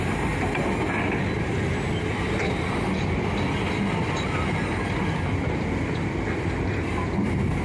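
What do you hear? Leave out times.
Several diesel hydraulic excavators working together: a steady engine and hydraulic drone with occasional sharp metallic clanks and squeals from buckets and steel tracks.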